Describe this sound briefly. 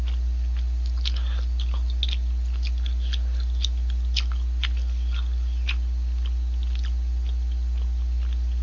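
A person chewing tteokbokki rice cakes close to the microphone.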